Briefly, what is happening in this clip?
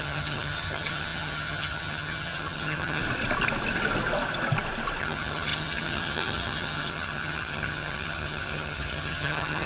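Underwater sound heard through a GoPro's dive housing.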